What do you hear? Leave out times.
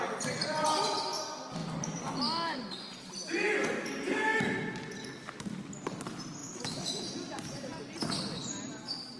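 A basketball bouncing on a sports hall court during a game, with players' voices calling out and echoing in the large hall.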